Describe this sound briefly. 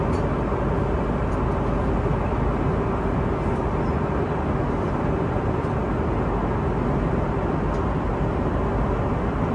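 Airbus A330-300 cabin noise in cruise: a steady, even rush of airflow and engines with a faint underlying hum.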